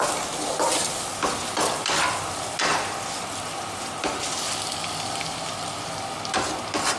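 Chow mein noodles and vegetables sizzling steadily in a frying pan while a wooden spatula stirs them, with irregular sharp knocks and scrapes of the spatula against the pan.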